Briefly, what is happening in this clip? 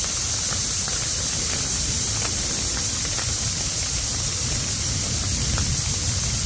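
Steady high-pitched buzz of an insect chorus in late-summer woods, over a low rumble of wind.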